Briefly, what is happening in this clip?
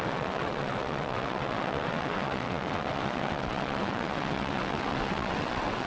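River Teith rushing over shallow rapids: a steady, unbroken roar of fast water.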